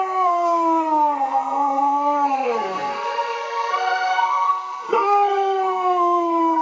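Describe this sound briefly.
Cocker spaniel howling along to operatic soprano singing: long howls that slide down in pitch.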